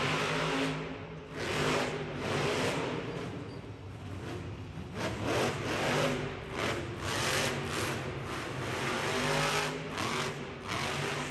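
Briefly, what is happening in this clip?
Monster truck's supercharged, methanol-burning engine revving hard, its pitch climbing and dropping again and again.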